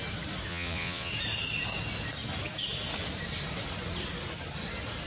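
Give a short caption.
Forest ambience: a steady high hiss of insects with a few short bird chirps and sharp clicks scattered through it.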